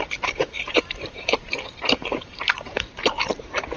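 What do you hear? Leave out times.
Close-miked chewing of a mouthful of smoked pork and rice, with crunches and many small wet mouth clicks, and a few louder bursts of eating noise spread through.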